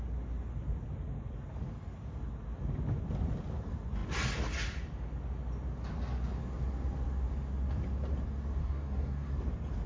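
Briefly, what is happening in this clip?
Interior noise of a manual car driven slowly: a steady low engine and road hum.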